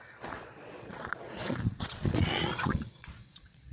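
A hand swishing a small fossil tooth in shallow river water to rinse it, with light irregular splashes and a few clicks, dying away about three seconds in.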